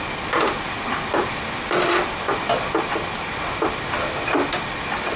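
A dozen or so light, irregular clicks and knocks as a GTX 285 graphics card and its metal bracket are worked into the PCIe slot of a Mac Pro case.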